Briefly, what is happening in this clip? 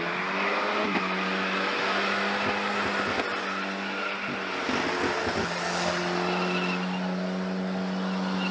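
Volvo 940 doing a burnout in tyre smoke: the engine is held at high revs while the rear tyres squeal and skid.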